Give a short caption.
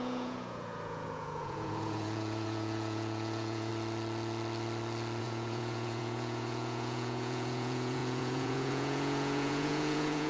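Pickup truck engines running under load on a chassis dynamometer. The engine note holds, drops.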